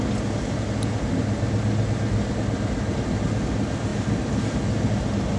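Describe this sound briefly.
A steady low hum, like an idling engine, with a faint rushing noise over it.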